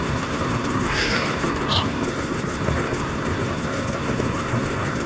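Insect chirring: a very high-pitched, rapidly pulsing trill, steady apart from a brief break about two seconds in. A couple of short faint calls sound around one and a half seconds in.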